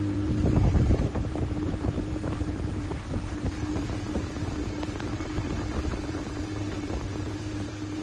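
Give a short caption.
Outboard motor of a Tracker bass boat running steadily at speed. A few heavy thumps come through.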